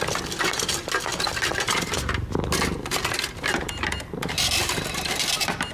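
Tin cans of cat food clinking and knocking as they are set down and stacked on a shop counter, a quick irregular run of light clacks.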